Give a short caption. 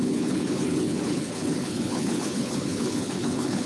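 Peanut sorting machine running: its motor-driven shaking sieve tray rattles steadily as peanuts travel across the mesh.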